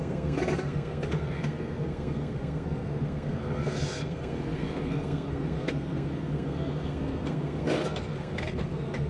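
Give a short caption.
Steady low hum of a bathroom exhaust fan, with a few short taps and knocks from things being handled near the microphone.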